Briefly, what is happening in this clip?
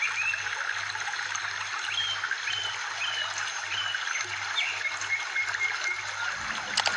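Running water trickling steadily, like a small stream.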